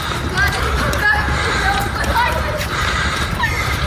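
Indistinct chatter from a group of people walking together, with footsteps on a concrete path.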